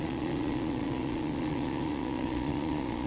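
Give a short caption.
Dental drill handpiece running with a steady high whine as it grinds down the upper teeth to take porcelain caps.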